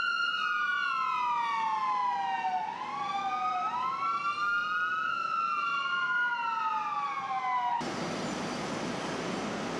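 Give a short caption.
Ambulance siren on a wail, leaving code 3.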